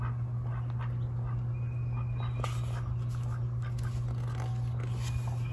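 Paper rustling and soft handling clicks as a picture book's pages are held up and turned, over a steady low hum.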